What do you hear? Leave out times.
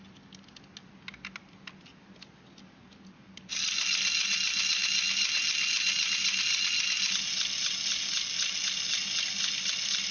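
LEGO Technic beams and pins clicking as they are fitted together by hand.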